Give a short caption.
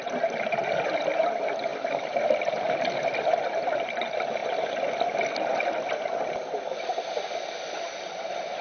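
Underwater ambient sound.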